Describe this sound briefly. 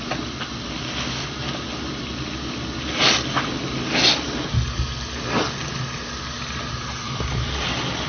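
Faucet running steadily into a sink of soapsuds, with the wet fizz of lather, while a soapy sponge is squeezed and rubbed in wet hands, giving a few short squishes and squelches.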